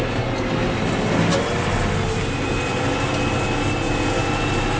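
New Holland T5 tractor's diesel engine running steadily under load while pulling off in second gear with the PTO driving a fertilizer spreader. A faint high whine comes in about two and a half seconds in.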